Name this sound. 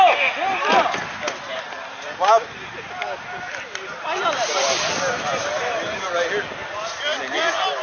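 crowd voices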